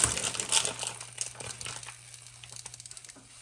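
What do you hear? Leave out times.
Plastic food packaging crinkling and rustling in intermittent bursts as chicken sausage links are pulled out of it.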